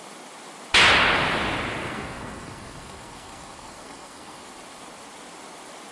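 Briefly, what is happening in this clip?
A steady hiss.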